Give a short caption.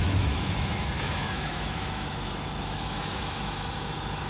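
Train in an underground station.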